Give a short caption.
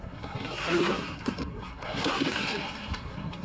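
Water sloshing and gurgling as a plastic pail is dipped into shallow creek water.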